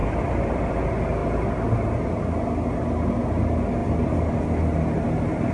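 Steady low background rumble with no distinct events, and a faint click or two near the end.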